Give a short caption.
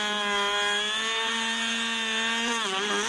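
Handheld pneumatic grinder running at a steady high whine against a fibreglass boat hull, grinding away damaged laminate. Its pitch sags briefly several times as it bites into the surface.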